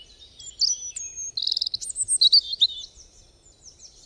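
Birdsong: a quick run of high chirps, whistled notes and trills from more than one bird, loudest in the first three seconds, then fading out.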